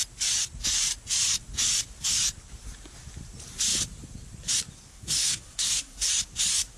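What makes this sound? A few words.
spray can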